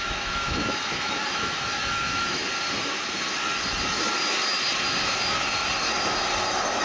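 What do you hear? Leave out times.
Jet engines of a UPS Airbus A300-600 freighter at taxi power.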